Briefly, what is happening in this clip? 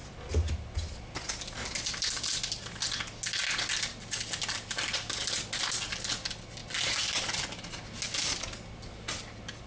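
Foil Pokémon booster pack wrapper being crinkled and torn open, in uneven bursts of crackling and rustling.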